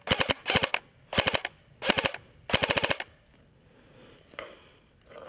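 Airsoft rifle firing about six short full-auto bursts of rapid clicks over roughly three seconds, then stopping.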